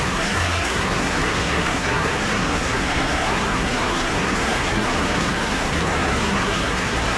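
Steady hiss of rain and wet-road tyre noise heard from inside a moving coach's cabin, over the low drone of the bus's Hino diesel engine.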